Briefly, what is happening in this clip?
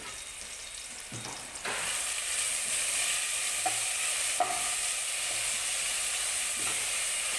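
Sliced red onions sizzling in hot oil in an aluminium pot on a gas stove.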